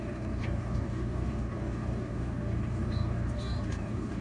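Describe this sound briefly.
Aluminium boat's engine running steadily with a low hum, with scattered light metallic clicks and jingles over it.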